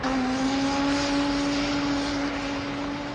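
A ship's horn sounding one long, steady blast with a hissy edge, starting suddenly just after the start and fading away near the end.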